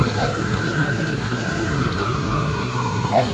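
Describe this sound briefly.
Emergency vehicle siren wailing.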